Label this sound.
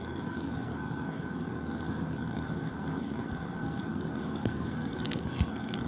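room noise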